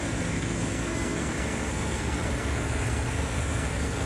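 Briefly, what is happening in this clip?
Steady machinery din of a cargo ship's engine room with its diesel engines and generator running: a loud low hum under a dense, even hiss.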